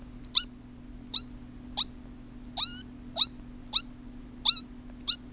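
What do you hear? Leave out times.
A person's voice imitating a mouse.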